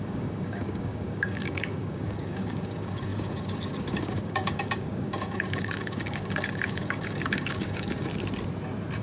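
Milk pouring from a jug into beaten eggs in a glass bowl while a wire whisk stirs, the whisk clinking lightly against the glass in scattered clicks.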